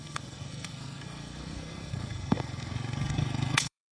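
Small motorcycle engine running as it approaches, getting steadily louder, then cutting off abruptly near the end.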